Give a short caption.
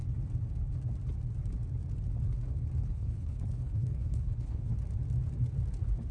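Steady low road and engine rumble inside a moving car's cabin on a wet highway, with the hiss of tyres and rain on the windshield over it.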